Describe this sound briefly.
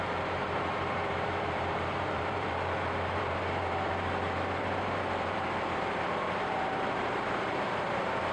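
Diesel train engines running steadily with a low drone.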